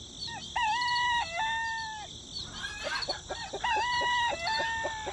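A rooster crows twice, with short clucking calls in between and a steady high-pitched background throughout.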